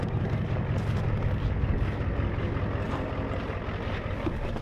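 Ford F250's 7.3 IDI diesel V8 idling steadily while it warms up after a cold start.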